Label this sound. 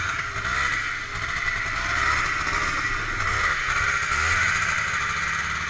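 ATV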